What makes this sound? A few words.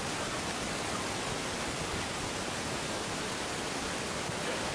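wind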